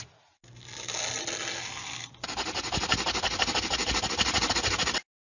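A crayon scribbling on paper: first a steady papery scrape for about two seconds, then fast back-and-forth scribbling strokes, many to the second, stopping abruptly about five seconds in.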